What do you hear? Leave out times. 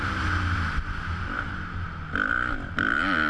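Yamaha YZ250F four-stroke single-cylinder motocross engine, revving up and down repeatedly as the bike accelerates, shifts and backs off around a dirt track, heard from the rider's helmet.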